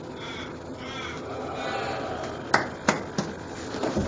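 A crow cawing faintly, then three sharp clicks about a third of a second apart near the end.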